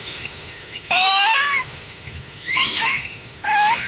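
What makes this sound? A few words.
cat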